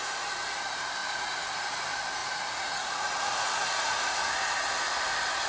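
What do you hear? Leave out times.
Water jets spraying from a rug-washing machine's PVC spray pipe onto a flooded wool rug, a steady loud rush with faint steady tones from the machine running underneath.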